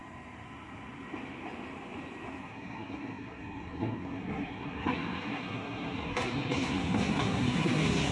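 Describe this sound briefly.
Newag Impuls electric multiple unit running past along the platform, growing louder as it comes close, with clicks of its wheels over the rail joints.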